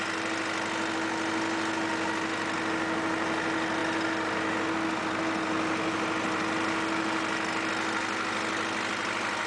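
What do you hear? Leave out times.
Zetor tractor's diesel engine running steadily under way, heard from the driver's seat right beside the upright exhaust stack.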